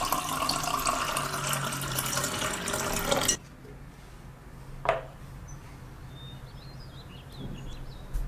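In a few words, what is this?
pouring water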